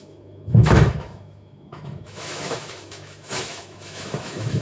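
A single sharp knock about a second in, like something hard being set down or shut. It is followed by a couple of seconds of noisy handling sounds with a smaller knock partway through.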